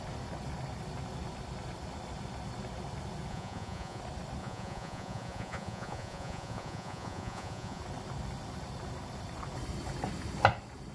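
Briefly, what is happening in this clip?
Water boiling hard around spaghetti in a pan, a steady bubbling hiss.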